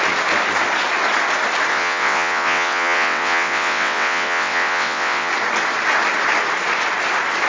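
A large standing congregation applauding, a dense, even clapping that holds steady throughout.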